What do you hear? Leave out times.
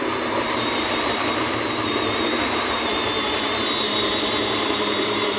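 Cordless drill spinning a hole saw through the top of a plastic 55-gallon drum, running steadily with a high whine.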